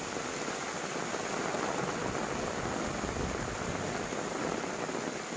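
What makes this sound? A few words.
rain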